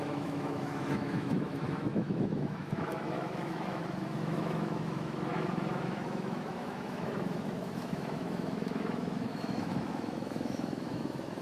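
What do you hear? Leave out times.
Steady rumble of wheels rolling fast on asphalt, mixed with wind rushing over the microphone, on a downhill longboard run.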